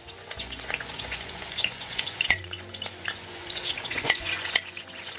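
Sliced onion going into well-heated vegetable oil in a kazan, sizzling and crackling as it hits the oil, with a few sharp clicks of a metal spoon against the plate and pan as the onion is pushed in.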